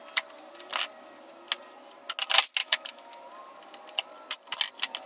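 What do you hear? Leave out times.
Power tool work during cabinet assembly: a motor whine that wavers up and down in pitch.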